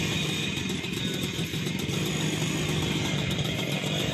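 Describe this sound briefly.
TVS 50 moped's small two-stroke single-cylinder engine idling steadily.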